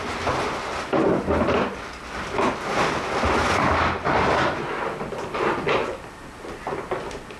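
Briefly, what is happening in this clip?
Handling noise: irregular knocks, clicks and rustling as things are moved about and rummaged through.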